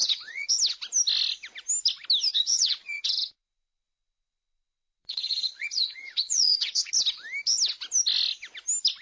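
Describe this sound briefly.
Domestic canary singing in three long bursts of rapid trills, chirps and sweeping whistled notes, with two short silent breaks between them.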